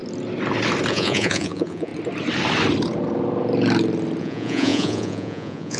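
A line of motorcycles passing one after another, the engine and road noise of each bike swelling and fading, about one a second.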